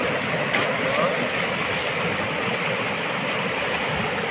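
Steady rush of water running through a shallow, rocky stream.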